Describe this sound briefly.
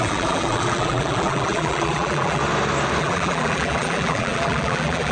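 Kubota M6040SU tractor's diesel engine running steadily under load as it drives a rear rotary tiller through field soil, its note wavering slightly up and down.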